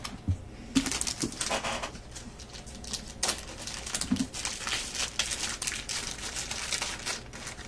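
Plastic packaging crinkling and tearing as it is handled, with a few soft knocks.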